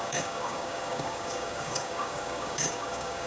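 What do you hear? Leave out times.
LED strip and aluminium CCFL reflector being handled and pressed together by hand.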